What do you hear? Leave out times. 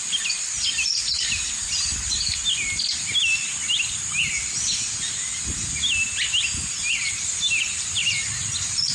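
Many birds chirping and singing in a dense chorus of short, quick calls over a steady high-pitched insect drone, with a low uneven rumble underneath.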